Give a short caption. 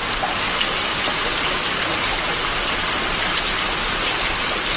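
Steady rain falling: an even hiss with scattered small drop ticks, including water falling off the roof edge.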